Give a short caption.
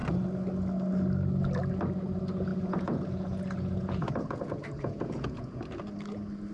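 Handling sounds in a small boat on still water: scattered light knocks and clicks over a steady low hum.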